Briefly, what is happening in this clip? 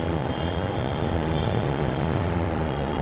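Steady background rumble with a low hum and a faint high whine, no speech.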